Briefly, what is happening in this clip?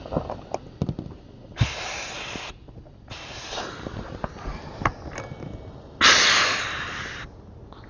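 Air rushing out of a Tobin Sports inflatable boat's valves as they are popped open one after another. It comes as a series of hisses, each starting suddenly.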